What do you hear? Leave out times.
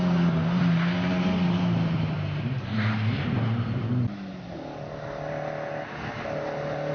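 Ford Escort Mk1 rally car's four-cylinder engine at full throttle. The engine note climbs through each gear and drops sharply at every shift or lift.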